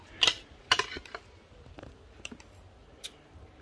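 A fork clicking and clinking against a dinner plate. There are two sharp strikes about half a second and a second in, then a few lighter ticks.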